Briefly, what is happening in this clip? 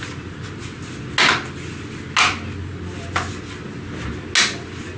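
A series of sharp, short clicks at irregular intervals: about seven loud ones, with a few fainter ones between.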